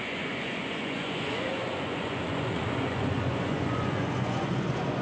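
Busy exhibition-hall din: a crowd murmuring over a constant rushing noise, steady throughout.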